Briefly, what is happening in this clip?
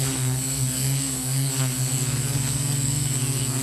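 Model hexacopter's electric motors and propellers running steadily, heard from the camera on board.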